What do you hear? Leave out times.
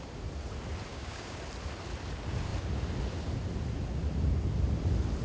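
Ocean surf breaking and washing up a sandy beach, a steady rushing wash.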